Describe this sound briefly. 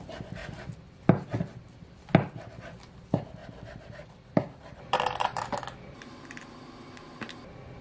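A kitchen knife chopping down through a rolled omelette onto a wooden cutting board.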